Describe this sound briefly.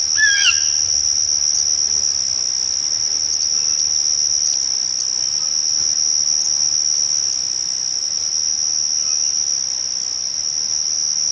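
An insect trilling steadily on one high pitch, like a cricket.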